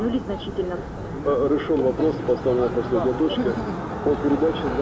minsk, october square, the screen